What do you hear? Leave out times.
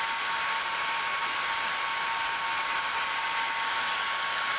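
Two Conair hand-held hair dryers running steadily, blowing hot air onto a plastic bumper cover to warm it: an even rushing of air with two steady whines.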